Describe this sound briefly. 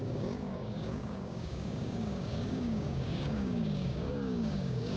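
Racing car engine running hard at high revs.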